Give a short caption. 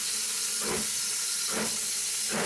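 BR Standard Class 9F 2-10-0 steam locomotive No. 92203 starting away.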